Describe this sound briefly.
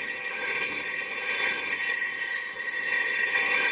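CNC router spindle spinning up with a rising whine.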